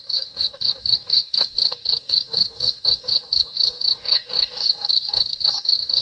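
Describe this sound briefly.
Insect chirping steadily.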